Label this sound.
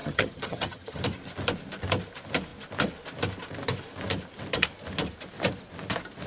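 digging tool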